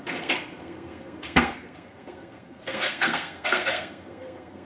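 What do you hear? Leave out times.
Kitchen clatter.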